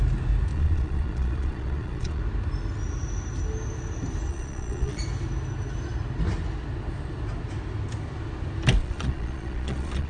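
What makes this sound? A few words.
garbage truck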